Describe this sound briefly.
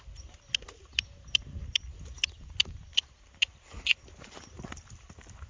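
A horse cantering loose in a sand arena: its hooves thud on the sand.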